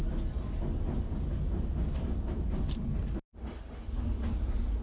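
Narrow-gauge White Pass & Yukon Route passenger car rolling along the track: a steady low rumble of wheels on rails with faint clicking from the rail joints. It cuts out for an instant about three seconds in.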